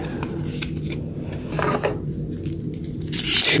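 A foil trading-card booster pack wrapper being torn open with a loud crackling rip that starts near the end, after a few seconds of faint card handling.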